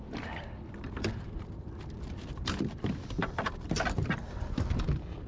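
Irregular knocks and rattles as a landing net holding a thrashing flathead is swung aboard and dropped onto a kayak's deck, the net frame knocking against the hull, with the loudest knocks around the middle.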